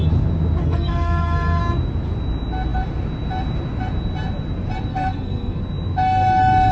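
Busy road traffic: a steady low rumble of passing engines, overlaid with car horns. One horn sounds about a second in, then a string of short quick toots, then a long loud blast near the end.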